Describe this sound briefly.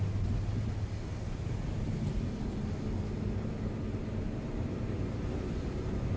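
Steady running noise inside the cab of a Mitsubishi Fuso diesel truck on the move: a low engine drone under an even hiss of tyres on the wet road and rain.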